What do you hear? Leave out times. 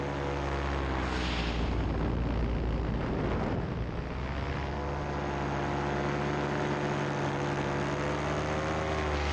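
Paramotor engine and propeller running steadily in flight.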